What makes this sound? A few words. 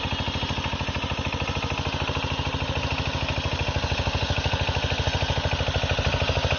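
diesel engine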